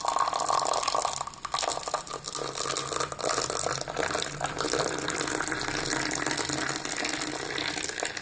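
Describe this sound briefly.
Milk poured in a steady stream from a saucepan into a stainless steel tumbler of coffee decoction, splashing and frothing as the tumbler fills.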